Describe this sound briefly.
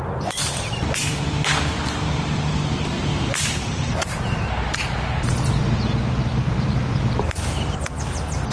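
A series of sharp clicks of golf clubs striking the ball on putts and chips, over a steady low engine hum.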